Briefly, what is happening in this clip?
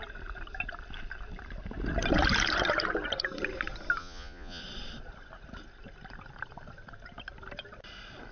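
Scuba diver breathing through a regulator underwater: hissing inhalations and bursts of exhaled bubbles.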